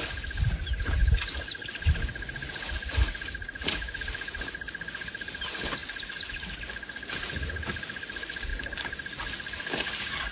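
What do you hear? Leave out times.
Insect drone (one steady high-pitched tone) with bird calls.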